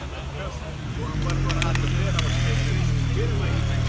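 A motorcycle engine idling steadily, getting markedly louder and closer about a second in, over the chatter of a crowd.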